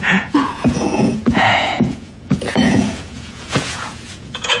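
Scattered clinks and light knocks of dishes and tableware at a dinner table, about ten short taps, with soft rustling of people moving in their seats.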